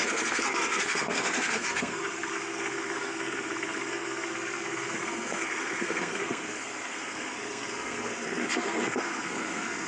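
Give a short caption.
Small custom CoreXY 3D printer printing PLA at very high speed, up to 1000 mm/s with 40,000 mm/s² acceleration: its stepper motors buzz and whine as the toolhead darts and changes direction.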